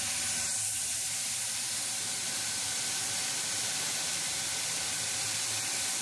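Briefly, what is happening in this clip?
Doosan Puma 700XLY CNC lathe cutting a large metal workpiece under flood coolant: a steady hiss of coolant spray with a constant machine whine underneath.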